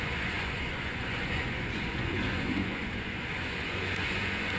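Motor scooter being ridden along a road: a steady low engine hum under road and wind noise on the camera's microphone.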